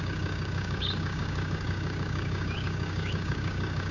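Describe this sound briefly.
Safari vehicle's engine idling steadily.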